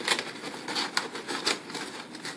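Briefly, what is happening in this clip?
Paper pieces of an IQ lamp crinkling and rustling as hands squeeze them around a thick lamp cord, with many small irregular clicks and scrapes.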